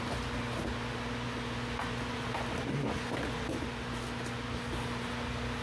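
Cardboard shipping box being opened by hand: a knife slits the packing tape, then the flaps are pulled open with a few short cardboard snaps and rustles about two to four seconds in, the sharpest one last. A steady low hum runs underneath.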